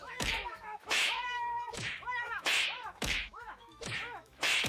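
A beating: hard slaps and punches land in quick succession, about seven blows, with a man crying out in pain between them.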